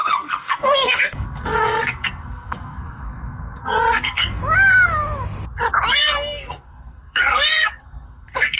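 Domestic cat meowing: a series of meows, some short and some longer with pitch that rises and falls, over a low steady hum.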